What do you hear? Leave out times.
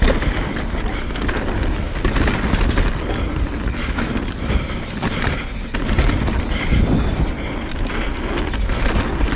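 Mountain bike descending a dirt trail, heard through an action camera's microphone: a steady rush of wind on the microphone and tyre noise, with frequent knocks and rattles from the bike over bumps.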